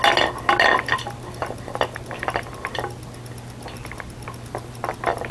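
Spatula clattering and scraping in a frying pan, with two louder knocks about half a second and half a second in, then lighter scattered taps.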